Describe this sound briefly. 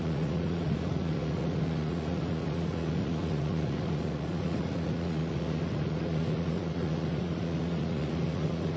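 Airliner cabin noise in flight.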